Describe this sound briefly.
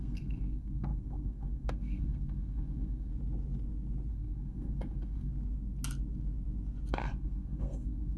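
A small Torx T5 screwdriver is backing screws out of a laptop's bottom panel. It makes scattered light clicks and ticks of the driver and the tiny screws, over a steady low hum.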